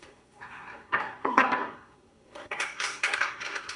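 Hands working the bike's front stabilizer hardware and cut zip ties: a metallic clink with a short ring about a second in, then a quick run of clicks and rattles near the end.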